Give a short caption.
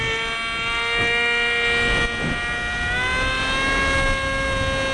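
Motor of a foam RC F-22 model whining steadily in flight, heard from a camera on the airframe, with wind buffeting on the microphone.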